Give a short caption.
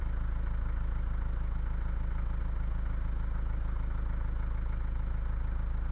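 An engine running steadily at a constant low hum with an even pulse, like heavy machinery idling.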